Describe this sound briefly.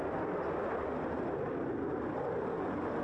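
Twin jet engines of an F-15 fighter at high power as it climbs and banks away from a low approach go-around: a loud, steady rushing jet noise.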